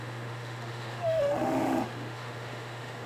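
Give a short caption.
Domestic cat snoring in its sleep.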